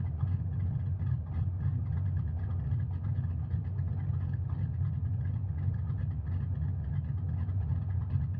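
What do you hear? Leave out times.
1992 Ford Mustang LX's 5.0 V8 with an F-303 camshaft, idling steadily through a Mac exhaust with no tailpipes.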